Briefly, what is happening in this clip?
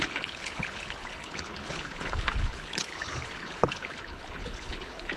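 Hiker's footsteps on a loose rocky trail, irregular clicks and scuffs of boots on stones, over a low rumble of wind on the microphone.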